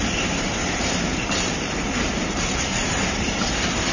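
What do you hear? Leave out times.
A freight train of tank wagons rolling past at speed, wheels clattering on the rails in a continuous rumble with scattered clicks.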